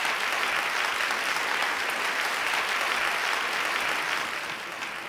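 Audience applauding, dense and steady, easing a little near the end.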